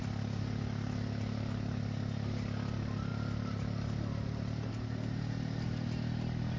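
Small vehicle engine running at a steady speed, heard from inside the passenger cab while riding, over steady road and wind noise.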